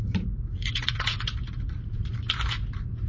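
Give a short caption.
Aerosol spray-paint cans: several short hissing bursts of spray, mixed with quick metallic rattling and clicks of the can's mixing ball and of the cans being handled, over a steady low rumble.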